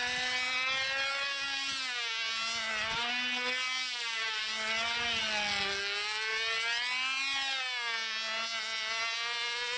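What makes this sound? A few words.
model airplane engine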